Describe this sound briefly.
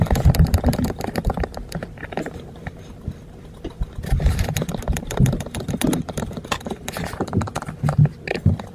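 Small screws being driven by hand with a hex driver into the plastic beadlock wheel of an RC crawler tire: faint scratchy clicking and rubbing of the tool, screws and rubber.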